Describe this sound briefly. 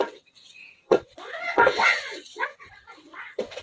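Wooden spoon stirring and pressing a thick, stiff white porridge in a metal pot, with sharp knocks of the spoon against the pot at irregular intervals.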